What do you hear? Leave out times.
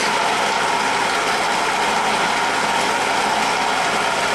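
A spoon clicking and scraping against the plastic bowl of a food processor.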